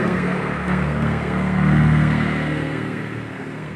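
A vehicle engine passing, its hum shifting slightly in pitch, growing louder to a peak about two seconds in and then fading away.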